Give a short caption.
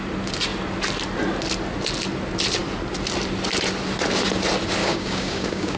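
Puffer jacket rustling and white over-ear headphones being taken from a pocket and handled.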